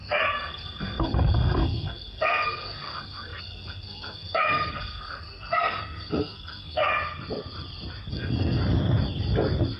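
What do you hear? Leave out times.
Dog barking repeatedly in short volleys, over the steady high chirring of night insects.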